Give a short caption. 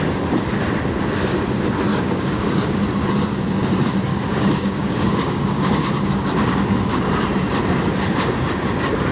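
Freight train cars (covered hoppers and tank cars) rolling past, steel wheels rumbling steadily and clicking over the rail joints, loud throughout.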